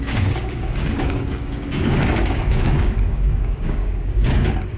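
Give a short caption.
Ride noise heard from inside a moving double-decker city bus.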